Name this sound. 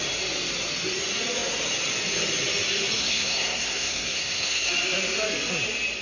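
workshop noise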